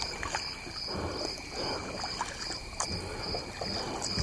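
Kayak paddle strokes dipping and swishing through calm water, about one a second, with small drips and knocks. Behind them, a high insect chirp pulses evenly throughout.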